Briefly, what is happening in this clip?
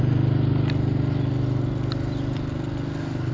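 A bicycle rolling along a paved street.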